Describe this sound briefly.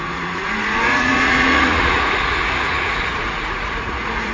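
Snowmobile engine running hard along the trail, its pitch rising and falling with the throttle.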